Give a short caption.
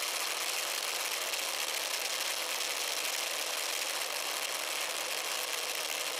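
An FPV aircraft's motor and propeller run steadily with rushing air, heard loud and close from the onboard camera.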